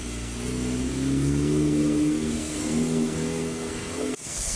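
A motor vehicle engine running, its pitch shifting up and down as it revs. It cuts off abruptly near the end, replaced by a steady rushing hiss.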